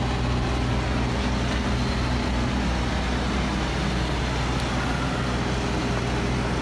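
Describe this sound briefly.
Steady street traffic noise, with the low, even hum of a vehicle engine running.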